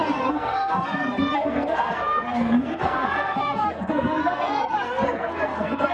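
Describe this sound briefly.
A large crowd of many voices talking and calling out at once, in a dense, unbroken babble.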